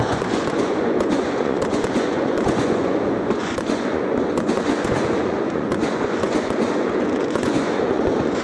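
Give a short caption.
Dense fireworks barrage: a continuous stream of overlapping bangs and crackling, loud and unbroken.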